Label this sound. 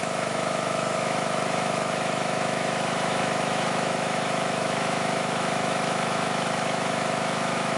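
lawn mower engine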